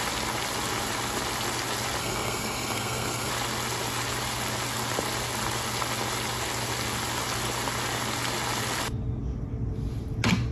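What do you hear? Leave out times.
Turkey necks searing in oil in a cast iron skillet: a steady frying sizzle.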